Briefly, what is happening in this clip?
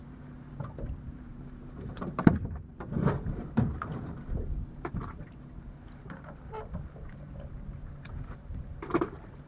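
Ratchet wrench tightening the centre nut of a boat steering wheel onto its helm shaft, with a few metal knocks as the washer and nut go on.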